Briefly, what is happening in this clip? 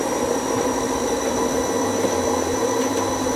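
Beko front-loading washing machine running with its transit bolts still in, its drum bearings worn out: a steady motor hum and drum rumble as the towel load turns, with a faint whine slowly rising in pitch.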